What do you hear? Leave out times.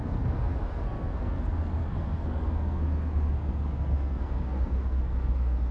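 Steady road-traffic rumble.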